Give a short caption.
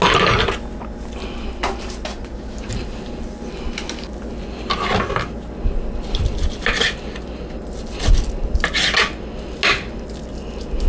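Knife and fork clicking and scraping against a plastic cutting board as a cooked pork rib is cut, in scattered short knocks.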